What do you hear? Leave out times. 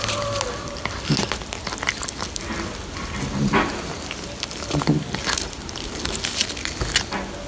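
Tabby cat chewing and biting into a pigeon carcass.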